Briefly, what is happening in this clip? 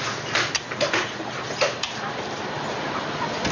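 Large knife cutting and chopping through a snapper's head on a wooden chopping block: irregular sharp knocks and clicks as the blade strikes bone and wood, over steady background noise.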